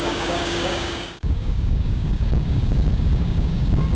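Low, steady rumble of car road noise, starting abruptly about one and a half seconds in. Before it comes a faint steady hum with soft background voices.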